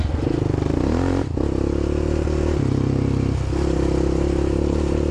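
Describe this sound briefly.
Yamaha Raptor 700 ATV's single-cylinder four-stroke engine running at trail speed, its pitch rising and falling as the throttle opens and closes.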